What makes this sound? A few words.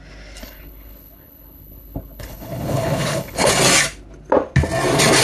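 blade sharpening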